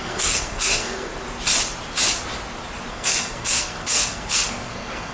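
Aerosol spray-paint can hissing in about eight short bursts, each a quarter second or so, in two quick runs of four.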